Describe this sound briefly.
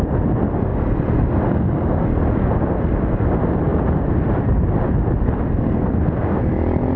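Honda CRF250L's single-cylinder four-stroke engine running under way on dirt, its pitch rising and falling as the throttle is opened and rolled off, with a steady rush of wind over the helmet-mounted camera.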